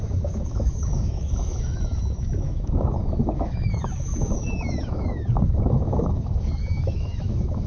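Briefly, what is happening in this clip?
Beluga whales whistling underwater: many high chirping whistles, some held and warbling, others gliding quickly downward, over a steady low rushing underwater noise.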